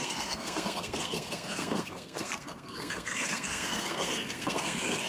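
Two electric radio-controlled monster trucks launching and racing on a dirt track: a high, wavering whine of motors and gears under full throttle over the rushing hiss of tyres on dirt, starting suddenly at the launch.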